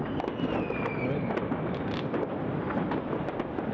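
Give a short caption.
Many fireworks and firecrackers going off at once: a dense, unbroken barrage of cracks and pops with no single burst standing out.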